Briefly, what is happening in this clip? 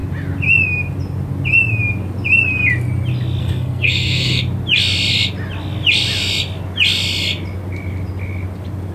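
Northern mockingbird singing a long medley of varied phrases, each repeated a few times before it switches to the next: clear short notes, loud harsh buzzy notes, quick falling notes and rapid chattering runs.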